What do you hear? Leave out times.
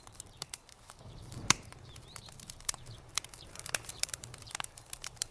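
Wood fire of split logs crackling.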